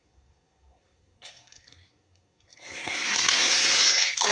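Small die-cast toy car rolling fast down a slide: a loud, even whir of its wheels builds over about a second and a half and stops abruptly with a knock near the end. Faint clicks of the toy being handled come first.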